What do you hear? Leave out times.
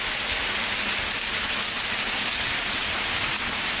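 Heavy rain falling steadily, an even hiss.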